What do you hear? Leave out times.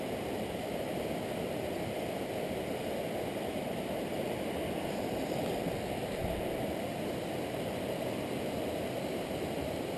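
Steady rushing of river water flowing over shallow rapids.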